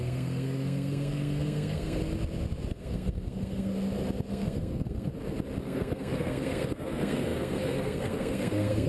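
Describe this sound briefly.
Sea-Doo GTX iS jet ski engine accelerating hard.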